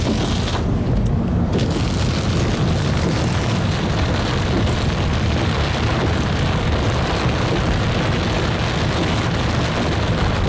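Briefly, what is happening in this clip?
Heavy rain pouring down, a loud steady hiss with a low rumble underneath.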